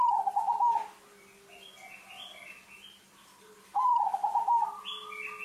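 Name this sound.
zebra dove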